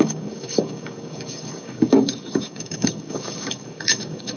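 Light clicks and knocks of small wooden parts being handled and shifted on a table, about six in all, the loudest about two seconds in.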